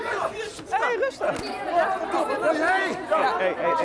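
Several people's voices talking over one another at once: a loud, continuous jumble of overlapping speech in which no single voice stands out.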